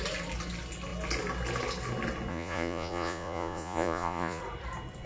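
Thick, creamy blended butternut soup pouring from a blender jug into an aluminium cooking pot: a soft, continuous splashing pour.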